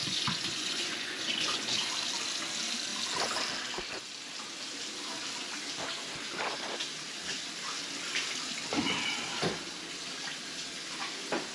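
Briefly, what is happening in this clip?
Water running steadily from a kitchen faucet, with scattered clicks and knocks of handling and footsteps.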